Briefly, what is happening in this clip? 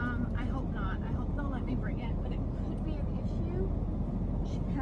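Steady low rumble of vehicle cabin noise, with paper and a gift bag rustling as things are taken out.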